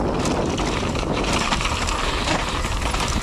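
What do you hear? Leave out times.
Mountain bike descending a downhill dirt trail at speed: steady rushing wind on the microphone over the rattle of the bike and tyres on the ground.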